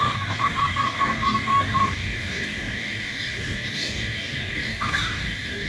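A bird calling in the background: a quick, even run of about nine short notes on one pitch, then a single short note near the end, over a steady faint high hiss.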